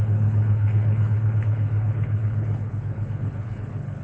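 A steady low hum that is louder at first and slowly eases off.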